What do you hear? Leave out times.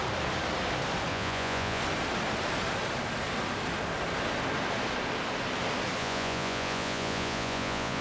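Loud, steady rush of a mountain waterfall and the stream running below it.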